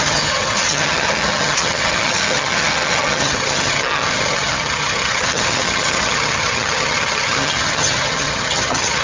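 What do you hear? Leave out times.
Diesel garbage truck at work.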